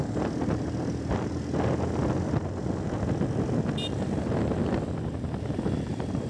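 Motorcycle engine running steadily while riding, with wind and road noise.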